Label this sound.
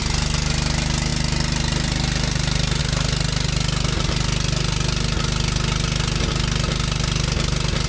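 lawn tractor engine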